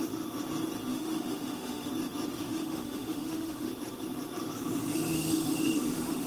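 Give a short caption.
Tormek T-4 wet grinder running, with a knife held in a KJ-45 jig being ground against its turning wheel: a steady rasping grind over the machine's hum as the edge is worked down until a burr forms.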